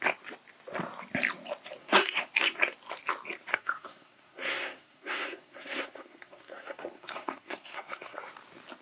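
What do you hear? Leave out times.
A person chewing food close to the microphone.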